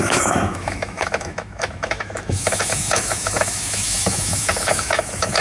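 Starter of a 2007 GMC Yukon's 5.3-litre V8 being tried: scattered clicks at first, then from about halfway in a steady mechanical whir with repeated clicking as the starter struggles to turn the engine over without it firing.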